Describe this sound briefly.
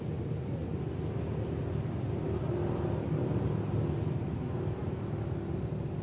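Steady low rumble of a distant motor vehicle engine.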